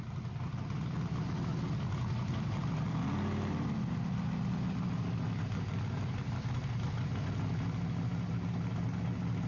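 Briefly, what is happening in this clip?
Enhanced gas 4WD pulling truck engine running flat out under load, its pitch sagging slowly as it pulls.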